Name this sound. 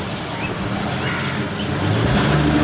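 engine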